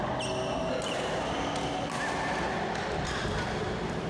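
Badminton play in a sports hall: a few sharp hits and high squeaks from rackets striking the shuttlecock and sneakers on the court mat, with the hall's echo.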